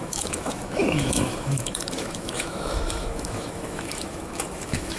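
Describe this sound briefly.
People chewing and biting into fried snacks, jalebi and banana fritters, with irregular crisp crunches and clicks all the way through.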